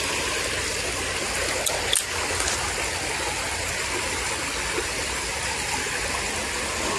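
Steady rush of a small creek's running water. A few sharp clicks cut through it, two close together about one and a half seconds in and one near the end.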